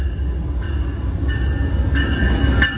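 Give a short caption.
Amtrak GE Genesis diesel locomotive leading a passenger train, its engine rumble and rolling wheels growing steadily louder as it approaches and passes close by.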